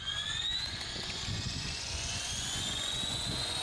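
Align T-Rex 500 electric RC helicopter spooling up on the ground: a high whine from its motor and gearing that rises slowly and steadily in pitch as the rotor speeds up.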